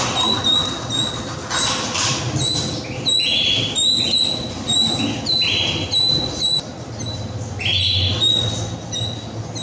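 Canaries at a nest, with the chick begging while a parent feeds it: thin high peeps repeating a few times a second, with a few short upward-sweeping calls. A brief rustle of wings comes near the start.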